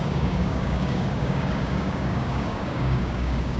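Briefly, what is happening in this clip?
Steady city road traffic: cars and other vehicles running along the road, a continuous low hum of engines and tyres.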